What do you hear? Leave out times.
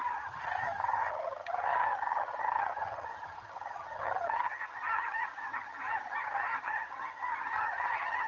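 A large mixed flock of snow geese and sandhill cranes calling, a dense chorus of many overlapping honks and calls.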